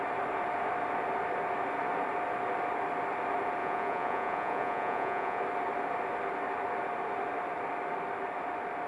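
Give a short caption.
A steady, unchanging drone.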